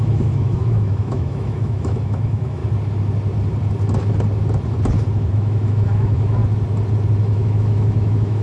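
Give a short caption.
Cummins ISL9 diesel engine of a 2010 NABI 40-foot transit bus running steadily under way, heard from on board.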